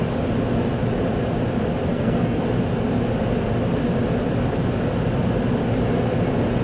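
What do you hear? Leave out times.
Blower door fan depressurising a house for an air-leakage test.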